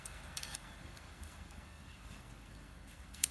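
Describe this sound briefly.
Metal ladle and wire strainer clicking against a stainless-steel pot while meat is stirred and lifted in boiling water, a handful of separate sharp clinks over a low steady rumble.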